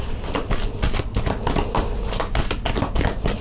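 A tarot deck being shuffled by hand: a rapid, continuous run of soft card-on-card flicks and slaps.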